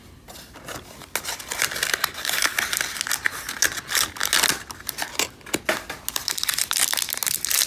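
A small cardboard blind box being pulled open, then a foil blind bag torn open and crinkled by hand. The sound starts after about a second of quiet and the crackling grows denser and louder near the end.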